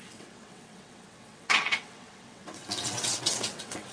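A brief sharp noise, then faint water pouring in a thin, uneven stream from about three seconds in, as purified water is poured over a dropped piece of food to rinse it.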